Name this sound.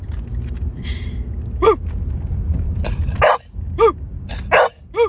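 dog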